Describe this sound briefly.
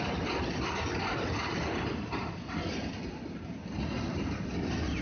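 Goods train of BTPN petroleum tank wagons rolling past, wheels clattering over the rail joints.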